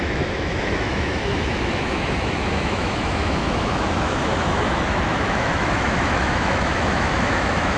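Waterfall of the Guadalevín river rushing steadily down a rock gorge, growing a little louder over the first few seconds.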